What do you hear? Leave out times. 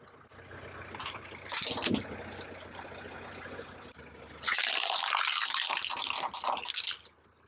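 A car tyre rolling over and crushing plastic toys: four bursts of crunching and crackling plastic.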